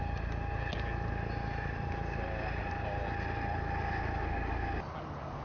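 Steady low wind rumble on the microphone with a thin steady whine over it, and one sharp slap about half a second in. The rumble drops off abruptly near the end.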